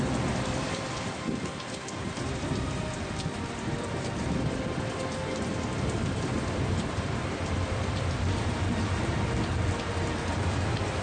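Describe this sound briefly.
Steady heavy rain.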